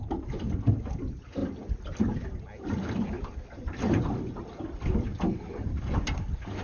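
Wind buffeting the microphone in an irregular low rumble, with water lapping against the hull of a small aluminium boat.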